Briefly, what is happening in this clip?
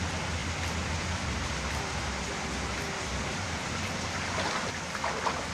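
Steady rush of the Capilano River's water flowing over rocks.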